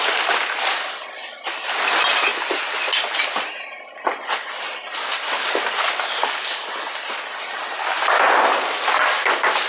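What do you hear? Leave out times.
Plastic trash bags crinkling and rustling as they are handled and shifted among cardboard in a dumpster, in irregular bursts with a few sharp clicks.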